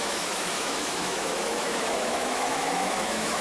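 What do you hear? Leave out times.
Busy street ambience: a steady wash of traffic noise.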